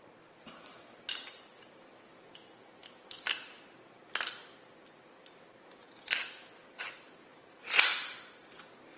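Plastic Beyblade launcher and toothed ripcord being handled: a handful of sharp plastic clicks and snaps, one of them longer and loudest near the end, as the ripcord is fed into the launcher.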